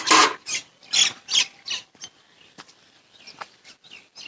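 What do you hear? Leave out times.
Footsteps on dry, clumpy soil.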